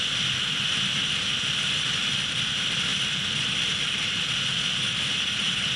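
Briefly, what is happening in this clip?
Steady rush of wind and road noise from a car cruising at highway speed, with wind pressing on a microphone mounted outside the car.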